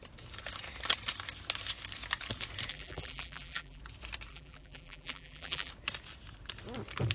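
A sheet of origami paper being folded and creased by hand, with scattered crinkles and crisp rustles as it is pressed flat.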